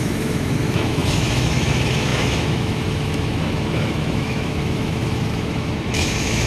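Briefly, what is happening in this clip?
Street traffic with small motorcycle engines running and passing.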